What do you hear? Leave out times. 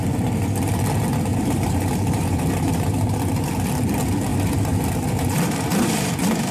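Drag-racing Chevrolet Camaro's engine idling loudly and steadily at the starting line.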